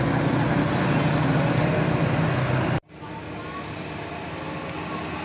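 Road traffic passing close by: engine noise of a car, a motorcycle and a bus. About halfway through it breaks off abruptly and gives way to quieter engine noise from an approaching bus.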